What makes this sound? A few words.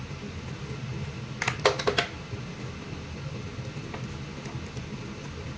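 vegetable peeler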